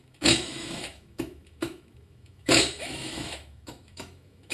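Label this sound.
power driver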